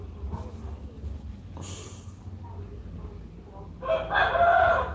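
A loud, drawn-out animal call with several pitched tones stacked together, lasting about a second and starting about four seconds in, over low room noise.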